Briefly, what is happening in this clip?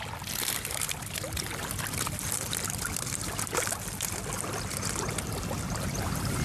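Water trickling and splashing off a mesh keepnet of fish as it is lifted out of shallow river water and gathered up, with small scattered splashes and drips. Wind rumbles on the microphone underneath.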